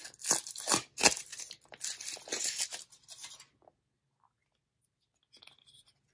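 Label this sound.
foil wrapper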